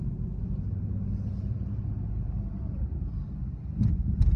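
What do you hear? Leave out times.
Car driving, heard from inside the cabin.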